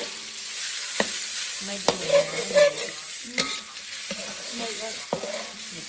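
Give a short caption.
Metal spatula scraping and striking a steel wok as pork pieces are stir-fried in oil, under a steady sizzle.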